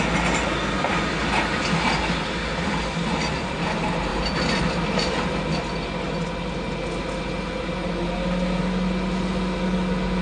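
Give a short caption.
Heavy diesel truck engine running steadily.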